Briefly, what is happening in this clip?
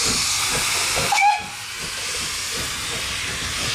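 Steam locomotive (Southern Railway Schools Class 4-4-0 No. 30926 'Repton') hissing loudly with steam.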